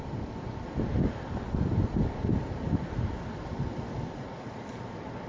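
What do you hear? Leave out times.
Outdoor ambience with wind buffeting the microphone in irregular low gusts, and scattered sharp crackles and clicks.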